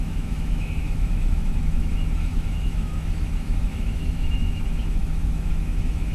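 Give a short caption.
Steady low rumble of a bus's engine and tyres at highway speed, heard from inside the cabin, with a constant low hum.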